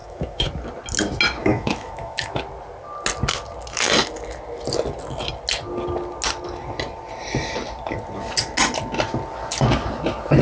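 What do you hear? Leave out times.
A person chewing and crunching food, with many irregular wet clicks and crackles from the mouth.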